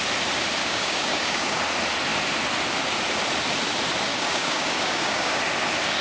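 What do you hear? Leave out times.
Ocean surf washing steadily over a pebble beach, the waves rolling and tumbling the rounded stones.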